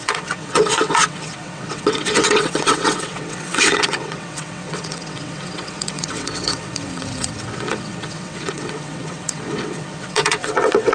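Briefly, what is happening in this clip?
Scattered light clicks, taps and knocks of painting work: a small paint roller working over a metal hand press and being dipped in a paint tin.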